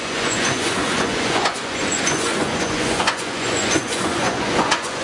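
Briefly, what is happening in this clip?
Fence mesh panel welding machine running.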